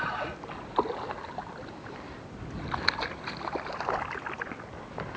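A spinning reel winds briefly with a whirr. Then a hooked fish splashes and thrashes at the water's surface beside the boat, in a run of small splashes and knocks.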